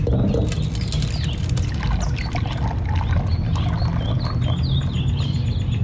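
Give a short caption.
Small birds chirping repeatedly over a steady low background hum.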